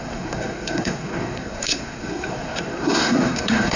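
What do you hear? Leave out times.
Small clicks and taps of small parts being handled and seated in a smartphone's metal frame, a few of them sharp.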